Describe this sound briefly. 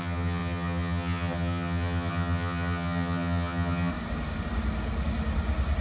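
Approaching rail wash train's diesel engines running as a steady low rumble.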